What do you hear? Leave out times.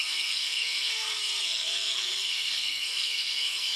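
Electric angle grinder's abrasive disc grinding a rusty steel frame.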